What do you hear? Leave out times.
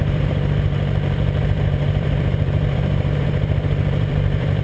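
Motorcycle engine idling steadily while stopped.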